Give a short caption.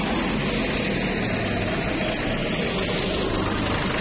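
Steady road traffic noise, an even rumble and hiss of passing vehicles with no distinct events.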